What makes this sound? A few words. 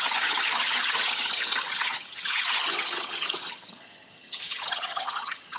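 water bucket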